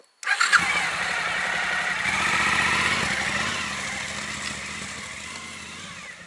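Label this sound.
motorcycle engine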